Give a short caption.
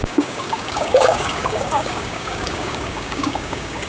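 Shallow stream water trickling.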